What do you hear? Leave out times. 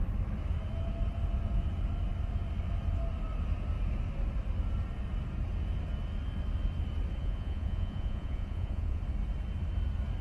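Harbour ambience: a steady low rumble with faint thin whining tones that drift slowly in pitch.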